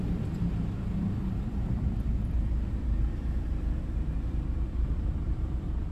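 Toyota Fortuner's VNT turbo-diesel engine idling: a steady low hum heard from inside the cabin.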